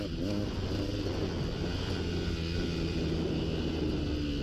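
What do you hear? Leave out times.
2016 KTM 200 XC-W's two-stroke single-cylinder engine being ridden hard, its pitch rising and falling over and over with the throttle and gear changes.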